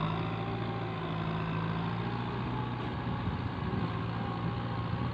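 Farm tractor's diesel engine running at a steady pitch while it pulls a disc harrow through a flooded rice paddy.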